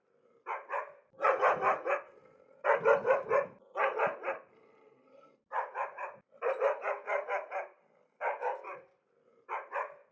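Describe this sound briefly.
Dog barking angrily, in runs of several quick barks with short pauses between.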